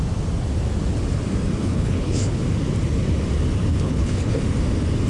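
Steady rushing roar of a waterfall and its river, a dense low rumble that holds at one level.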